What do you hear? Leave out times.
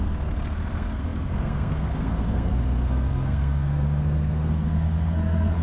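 A vehicle's engine running with tyre and road rumble as it drives over a dirt two-track and onto a gravel road.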